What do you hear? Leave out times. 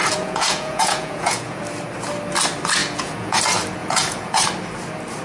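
Steel spoon stirring a flour mixture in a steel plate: irregular clinks and scrapes of metal on metal, coming in bursts with short lulls between.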